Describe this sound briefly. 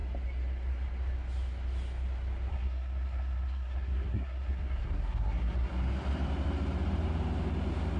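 Heavy diesel engines of earthmoving machinery running steadily.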